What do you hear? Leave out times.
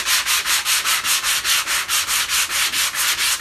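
Sandpaper on a hand sanding block rubbing over cured body filler on a truck dash pad, in quick, even back-and-forth strokes. It stops briefly a few times.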